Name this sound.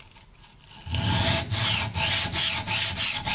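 rotary tool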